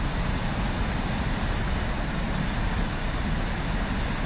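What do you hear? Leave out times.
Mountain stream rushing over rocky cascades: a steady rush of water.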